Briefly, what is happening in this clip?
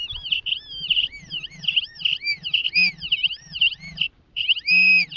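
Metal detector's audio tone sounding over a buried metal target.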